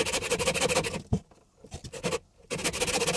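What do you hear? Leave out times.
Hand-held saw blade rasping back and forth through beech in the throat of a wooden plane body, in four runs of quick, even strokes with short pauses between them. A few light knocks come in the pause between the third and fourth runs.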